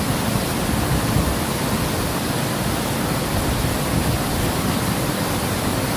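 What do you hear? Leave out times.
Water spilling over a low weir into a channel: a steady, even rushing.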